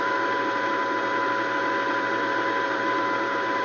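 Janome JW8100 sewing machine winding a bobbin: its motor runs with a steady, even whine at a constant speed, a little slower than a bobbin winder should go.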